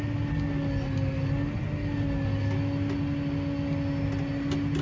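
John Deere 8235R tractor running steadily under load, heard from inside its cab: a low engine rumble with a steady whine over it.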